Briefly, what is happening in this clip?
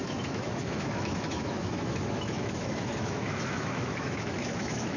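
Kiddie amusement train ride running around its small track: a steady rumble of the cars' wheels on the rails, with no clear clicks or breaks.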